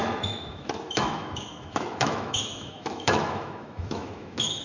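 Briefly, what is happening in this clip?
A squash rally: the ball is struck by rackets and smacks off the walls and glass in a quick, irregular run of sharp hits. Players' court shoes squeak briefly on the wooden floor between the shots.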